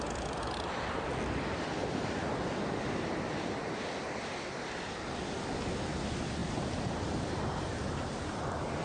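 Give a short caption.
Ocean surf breaking on the beach with wind rushing on the microphone, a steady, even noise.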